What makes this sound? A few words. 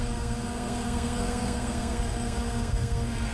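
drone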